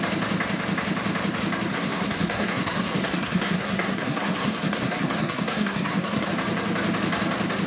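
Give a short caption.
Old stationary engine running steadily with an even, rapid beat.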